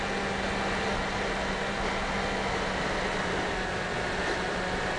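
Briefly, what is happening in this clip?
Electric motor and propeller of a Dynam Hawk Sky RC plane running steadily in flight, a whine over rushing air, heard from on board.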